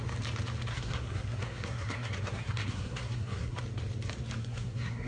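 Semogue 620 boar-bristle shaving brush working lather over the face and neck: faint, quick scratchy brushing strokes over a steady low hum.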